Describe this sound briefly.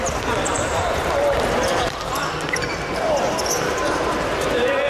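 A football kicked and bouncing on a hard outdoor court: several sharp thuds of ball strikes, mixed with players' shouts.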